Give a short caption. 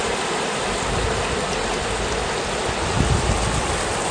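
Shallow river water flowing steadily over a rocky limestone bed and small riffles.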